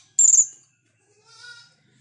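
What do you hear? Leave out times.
Male oriental magpie-robin (kacer) singing hard: sharp, high whistled notes and fast, sweeping warbled phrases in separate bursts with short pauses between, and a few brief clicks.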